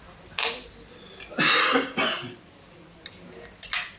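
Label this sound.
cough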